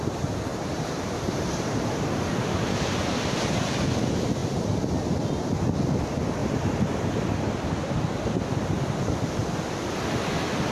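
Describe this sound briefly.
Ocean surf breaking on a sandy beach.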